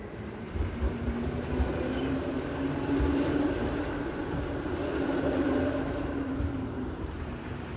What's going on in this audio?
Soundscapes > Urban
Tram passing Recording 27
Rail, Train, Tram